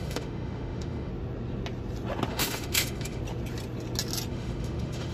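Light metal clinks and soft rustling as nylon harness webbing is fed through a metal D-ring and tri-glide, in a few short clusters about two to three seconds in and again a little past four seconds.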